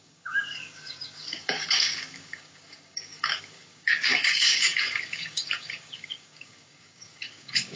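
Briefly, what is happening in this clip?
A crisp apple being bitten and chewed.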